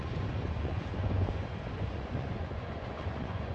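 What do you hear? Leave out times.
Union Pacific freight train led by ET44AH and AC45CCTE locomotives.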